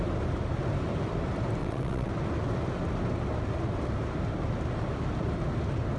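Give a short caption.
Heavy rain pouring on a car, heard from inside as a steady hiss.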